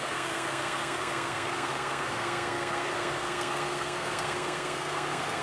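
Suzuki Swift Sport's four-cylinder engine running hard at a steady pitch, heard from inside the cabin under a constant rush of tyre and wind noise.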